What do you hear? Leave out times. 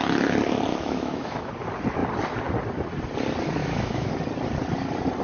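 Wind rushing over the microphone and road noise while riding a road bike at speed.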